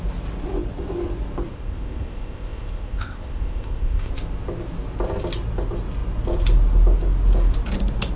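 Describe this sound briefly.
A bone folder rubbing bookbinding gauze down over a book spine.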